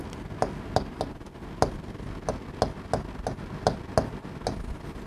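Chalk tapping and knocking on a chalkboard while writing: about a dozen short, sharp taps at an uneven pace.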